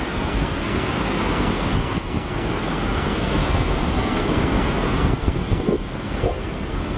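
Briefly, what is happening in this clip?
Shallow surf washing up and back over wet sand at the water's edge, a steady wash with gentle swells, with wind buffeting the microphone.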